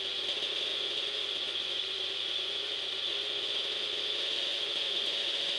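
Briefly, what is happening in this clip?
OS 50 Hyper glow (nitro) engine of a Hirobo SDX 50 model helicopter running steadily on the ground while being run in, its note wavering slightly, with a steady high whine above it.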